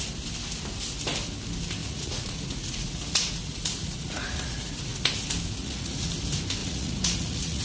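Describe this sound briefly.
Fire of damp cypress branches crackling and hissing.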